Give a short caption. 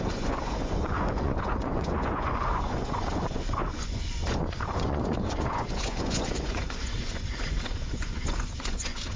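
Mountain bike rolling fast down a rocky dirt trail, heard from a chin-mounted action camera: tyres rumbling over dirt and rock with a constant clatter of small knocks and rattles from the bike, and wind rumbling on the microphone.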